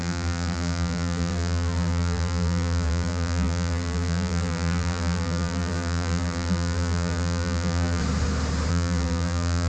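Vibratory road roller's diesel engine running steadily, a constant low drone with a few steady tones above it.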